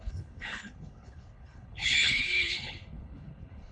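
A horse whinnying once about two seconds in, a high, wavering call lasting about a second. A short hissy sound comes just under a second in.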